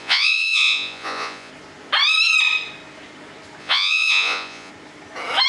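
A pet parrot calling loudly four times, about every two seconds: each call is a clear pitched squawk that rises sharply and is held for about half a second.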